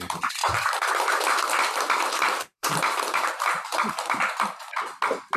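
A group of people applauding, the claps thinning out into separate claps toward the end before stopping, with a brief dropout about halfway through.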